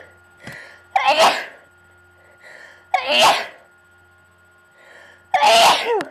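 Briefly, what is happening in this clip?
A person sneezing repeatedly in an allergy attack.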